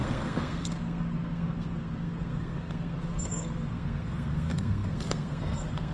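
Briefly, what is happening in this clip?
Ford Crown Victoria sedans crawling up a rocky dirt track: V8 engines running at low revs, with tyres crunching over loose stones.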